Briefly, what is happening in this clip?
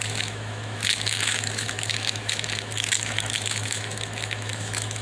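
Close, crackly rustling of a puppy's fur and the bedding rubbing against the phone's microphone as she wrestles with and mouths at a hand, with many small clicks, over a steady low hum.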